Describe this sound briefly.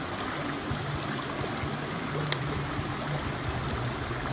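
Steady watery noise of a curry simmering in a wok over a wood fire, mixed with a shallow stream flowing over rocks beside it. A few sharp clicks stand out.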